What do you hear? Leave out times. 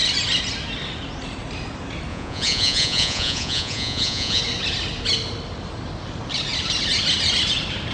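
A pair of orange-chinned parakeets calling in bouts of high, rapid chattering.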